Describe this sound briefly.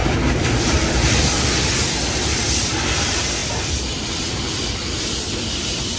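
Automatic car wash heard from inside a pickup's cab: water jets spraying and sheeting over the windshield and roof, over a steady low rumble.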